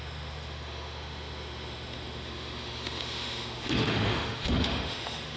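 Steady low hum of the 2011 Kia Sportage's engine idling with the hood up, then two loud bangs about three and a half seconds in and under a second apart as the hood is brought down and shut.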